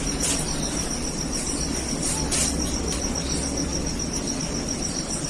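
A cricket trilling steadily, a faint, high, evenly pulsing note over quiet room tone.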